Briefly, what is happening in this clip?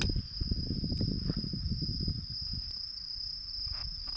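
Insects trilling steadily at one high pitch.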